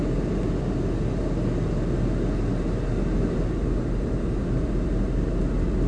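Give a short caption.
Steady low rumble of a stopped car idling, heard from inside the cabin.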